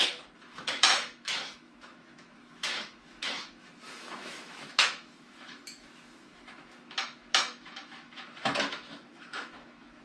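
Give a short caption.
Irregular clicks, knocks and clatter of hand work at a snowmobile's rear bumper.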